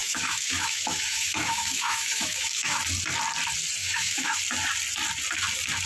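Onions, peanuts, roasted split chickpeas and curry leaves sizzling in hot oil in a kadhai, with a wooden spatula stirring and scraping the pan in quick, irregular strokes.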